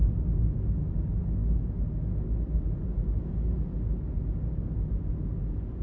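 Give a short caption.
Cabin noise of a car driving: a steady low rumble of engine and road noise.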